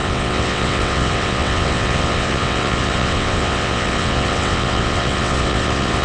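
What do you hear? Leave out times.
Piston pin-honing machine's motor running steadily, a constant low hum with a faint whine, while piston pin bores are honed.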